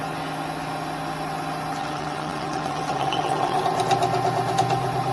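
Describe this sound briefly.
Mini lathe motor running with a steady whine.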